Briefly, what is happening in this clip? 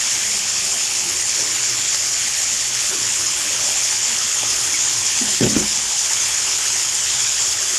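Shrimp and diced vegetables sizzling steadily in a frying pan while being stirred with a wooden spoon.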